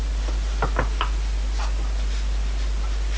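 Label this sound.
pliers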